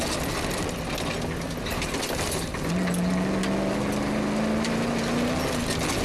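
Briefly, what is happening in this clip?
Rally car engine running under load over rough grass tracks. Its pitch climbs and drops back several times as the car accelerates and the gears change, over a steady rumble and rattle of the car bouncing on the uneven ground.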